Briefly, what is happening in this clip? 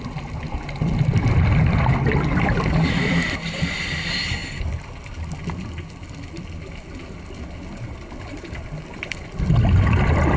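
A scuba diver breathing through a regulator, heard underwater.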